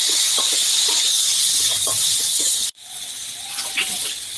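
Tomato pieces and green chillies sizzling in hot oil with fried green banana and potato in an aluminium kadai, stirred with a metal spatula that scrapes lightly now and then. The loud sizzle cuts off suddenly about three seconds in and carries on more quietly.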